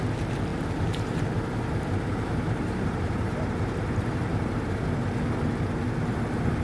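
A motorboat engine running steadily, mixed with wind noise on the microphone.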